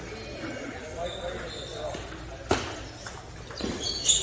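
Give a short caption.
Indistinct voices talking in a large hall.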